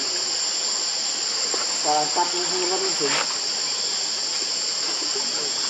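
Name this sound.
insects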